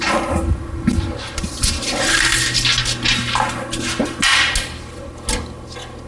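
Steel tape measure being pulled out and handled against a tall strip of sheet metal: scattered scrapes, rattles and sharp clicks, the sharpest about four and a half seconds in, over a faint steady low hum.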